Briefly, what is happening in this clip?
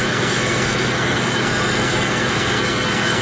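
Thread-whirling head on a CNC lathe running steadily as it mills the thread of a motor worm shaft: a constant machine hum with a thin high whine and a few faint ticks.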